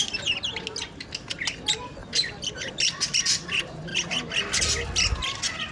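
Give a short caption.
A flock of budgerigars chattering: fast runs of high, scratchy chirps and warbles in bouts that come and go.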